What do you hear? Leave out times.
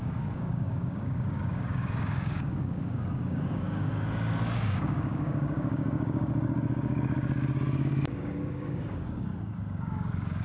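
BMW R1250GS motorcycle's boxer-twin engine running, its pitch rising and falling a few times as it revs, in several short cuts.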